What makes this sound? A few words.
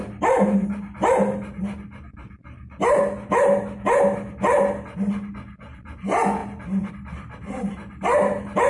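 dog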